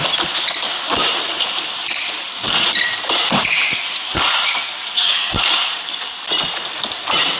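Badminton rally: sharp racket strikes on the shuttlecock about once a second, some much louder than others, with short shoe squeaks on the court floor over a steady hall hubbub.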